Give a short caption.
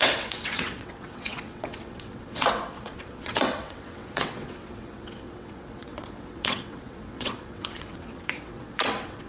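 Thick green slime with dark beads in it being squeezed and kneaded by hand: irregular wet clicks and pops as it is pressed and pulled.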